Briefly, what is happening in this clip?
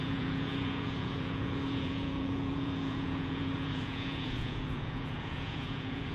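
Claas Jaguar 950 forage harvester running under load while chopping maize, a loud steady drone with a humming tone, mixed with the tractor pulling the trailer alongside.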